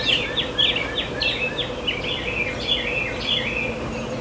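Birds chirping outdoors in a rapid run of short falling notes, about four a second, over steady background noise and a faint steady hum.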